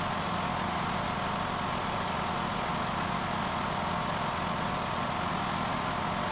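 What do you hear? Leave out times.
Briggs & Stratton Intek single-cylinder engine on a Craftsman riding mower running steadily at full throttle during a charging-system test.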